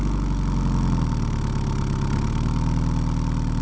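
Subaru WRX STI's turbocharged flat-four engine idling steadily through a Tomei exhaust with its silencer insert fitted; the sound cuts off suddenly near the end.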